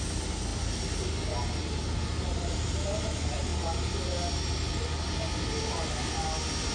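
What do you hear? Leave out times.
Steam locomotive 3526 standing with steam up, hissing steadily as it vents steam, over a steady low engine hum, with scattered voices of people on the platform.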